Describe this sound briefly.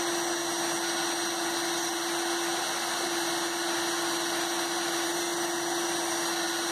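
Proxxon rotary-tool spindle on a hobby CNC machine running with a steady whine as its 1.05 mm PCB drill bit bores holes through copper-clad circuit board.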